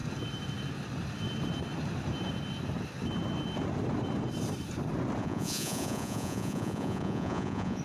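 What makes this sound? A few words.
truck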